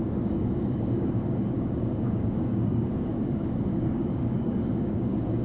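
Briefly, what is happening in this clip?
Airbus A330 jet engines and rushing airflow heard inside the cabin on approach: a steady deep roar.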